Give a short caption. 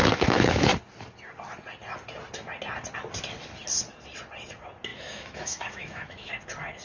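A woman whispering softly.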